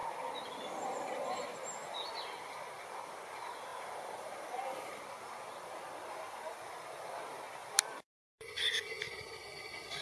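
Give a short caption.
A migrating flock of common cranes calling overhead, faint calls over a steady background noise.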